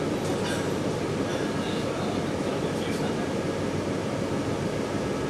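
Steady running noise inside a 485-series electric train car moving at speed, a low rumble of wheels and running gear with a few faint clicks.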